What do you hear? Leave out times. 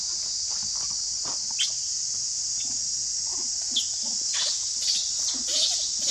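Steady high-pitched drone of insects.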